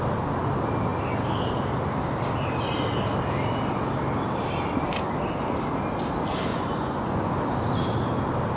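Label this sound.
birds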